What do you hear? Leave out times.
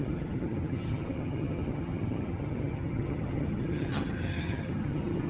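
Rhaetian Railway narrow-gauge train running on the Bernina line, heard from aboard.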